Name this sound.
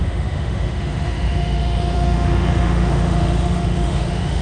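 engine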